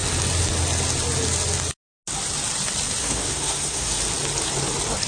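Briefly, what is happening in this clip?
Masala-coated whole fish frying in oil on a flat iron tawa griddle: a steady sizzling hiss.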